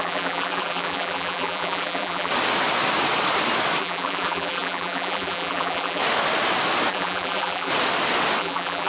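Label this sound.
stream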